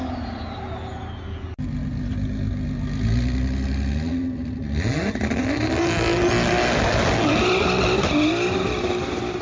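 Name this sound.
race car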